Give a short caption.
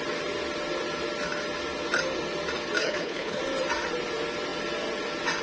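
A steady hum with a faint whine, broken by a few light clicks.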